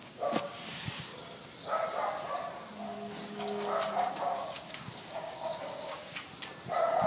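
A dog vocalising in several stretches of a second or two each, with short pitched calls.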